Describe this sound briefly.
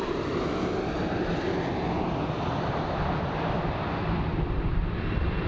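McDonnell Douglas MD-82's two rear-mounted Pratt & Whitney JT8D turbofans on landing approach, passing close by.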